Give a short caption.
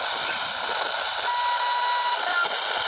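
Sony three-band portable radio giving out steady static hiss from its speaker.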